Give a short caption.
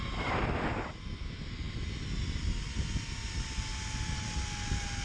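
Zip-line trolley running along the steel cable with wind rushing over the microphone: a thin whine from the pulleys that falls steadily in pitch as the ride slows toward the landing.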